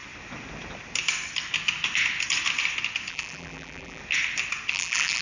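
Computer keyboard typing: two runs of quick keystrokes with a short pause between them, the last few strokes near the end the loudest.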